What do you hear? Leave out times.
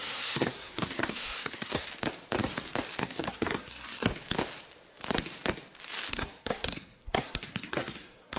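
Consumer firework barrage cakes firing in rapid succession: a dense run of shots and bangs, with several short patches of hiss.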